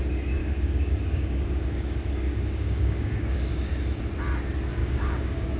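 A crow cawing twice, in short calls near the end, over a steady low rumble.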